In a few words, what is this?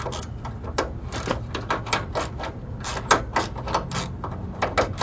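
electrical connector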